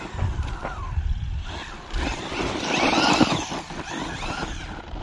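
1/12-scale electric four-wheel-drive RC desert buggy running on a dirt track, its motor whining up and down with the throttle, loudest about one and a half to three and a half seconds in.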